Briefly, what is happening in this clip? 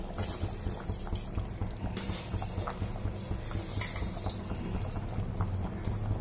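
Chicken broth bubbling at a hard boil in an open aluminium pressure cooker, a steady crackling bubble. A few short swishes come as handfuls of drained soaked rice are dropped into the boiling liquid.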